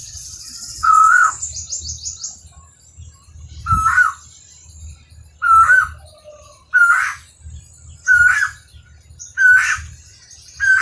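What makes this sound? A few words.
bird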